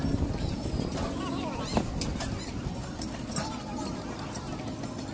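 Glass bottles and a metal spoon clinking against glass mugs of crushed ice as a blue lemon-soda drink is mixed and stirred, in irregular small clicks over busy street noise with background voices.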